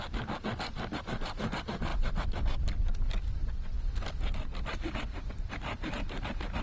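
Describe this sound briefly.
Folding hand saw cutting through a thick hickory log in fast, regular back-and-forth strokes.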